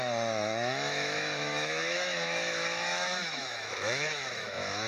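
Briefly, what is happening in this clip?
Gas-powered ice auger running hard as it drills through thick ice.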